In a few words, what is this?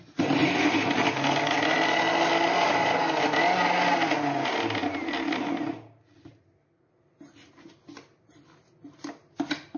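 mixer grinder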